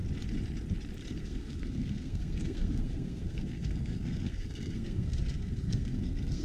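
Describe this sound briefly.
Mountain bike riding fast down a dirt singletrack: a heavy low rumble of wind buffeting the camera microphone and tyres on the dirt, with small scattered clicks and rattles.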